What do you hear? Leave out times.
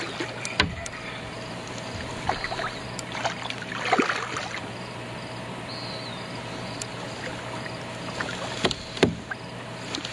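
A hooked smallmouth bass being fought beside a kayak: scattered short splashes and knocks of the fish and of rod and reel handling against the hull, over a steady faint hum.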